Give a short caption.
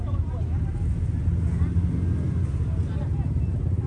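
Busy outdoor market ambience: a steady low rumble with faint, indistinct voices of people talking around the stalls.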